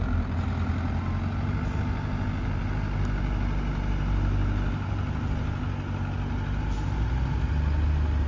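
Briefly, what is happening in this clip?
Heavy diesel engine of earthmoving machinery running steadily.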